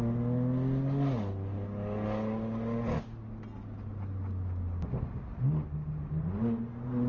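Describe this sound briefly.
BMW M4 F82's twin-turbo straight-six through a straight-piped AWE Track exhaust, heard from inside the cabin, pulling hard up through the gears. The pitch climbs and drops suddenly at each shift, with stretches of steadier cruising in between and sharp cracks at several shifts and lifts.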